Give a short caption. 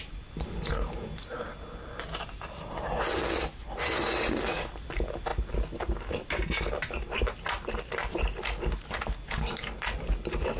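Close-miked chewing of spicy braised octopus and baby octopus: dense, irregular wet clicks and squelches.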